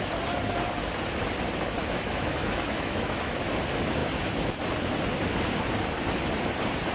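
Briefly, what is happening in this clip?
Firecrackers packed inside a burning Ravan effigy going off in a long, dense barrage of rapid bangs and crackling.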